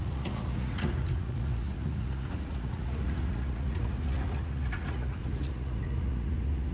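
Hyundai 55 wheeled excavator's diesel engine running with a steady low hum while the bucket works the ground. A few short knocks of rubble and metal come about half a second in and again around four and a half and five and a half seconds in.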